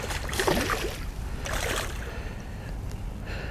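A hooked bass splashing at the surface close to the bank as it is played in, with two splashy surges about a second apart.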